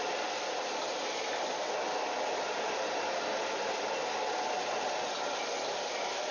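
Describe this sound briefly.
Commercial gas wok burner running at full flame under a wok of stir-frying duck, a loud steady hiss with food sizzling.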